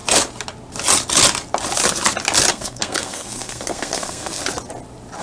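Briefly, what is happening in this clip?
Paper envelope packing and a plastic bag rustling and crinkling in a dense run of irregular crackles as a pack is pulled out of the envelope by hand.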